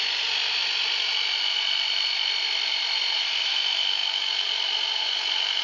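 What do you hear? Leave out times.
A retooled Black & Decker electric saw, used as a myofascial release massager (the "turbonator"), runs without a break.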